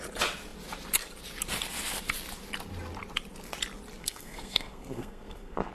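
Close-miked mouth sounds of chewing a piece of braised meat: irregular wet clicks and smacks, several to the second.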